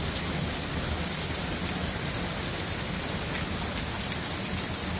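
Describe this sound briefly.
Heavy downpour with water spilling over the top of the gutters and splashing down: a steady rushing hiss of rain.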